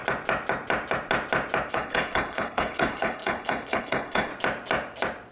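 Chef's knife thinly slicing a red onion on a wooden cutting board: a quick, even run of knocks, about five a second, as the blade meets the board with each slice. The run stops shortly before the end, followed by a single last knock.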